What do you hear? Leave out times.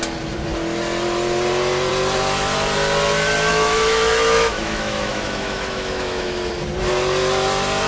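Race car engine revving hard through the gears.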